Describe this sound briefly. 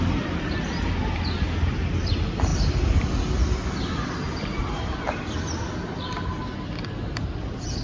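Street ambience with a motor vehicle passing by.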